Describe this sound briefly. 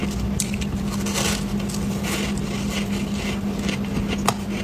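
Chunks of white freezer frost and shaved ice being bitten and chewed close to the microphone.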